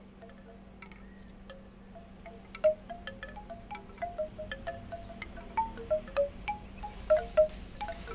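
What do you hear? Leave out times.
Wind chimes tinkling in irregular, scattered strikes that grow louder.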